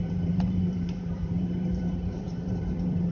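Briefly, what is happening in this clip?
Jet airliner's engines running at a steady hum, heard from inside the cabin beside the wing as the plane taxis before take-off.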